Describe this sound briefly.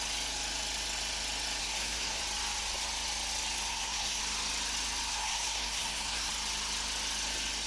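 High-pressure drain jetter running steadily: its engine-driven pump drones on without a break while water jets through the hose into the drain, with a strong hiss and a steady high whine over it.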